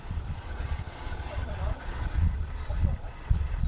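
City street noise: a continuous low rumble with faint voices of passers-by.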